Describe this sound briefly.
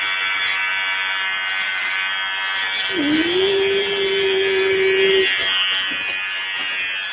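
Electric hair clippers running with a steady, even buzz.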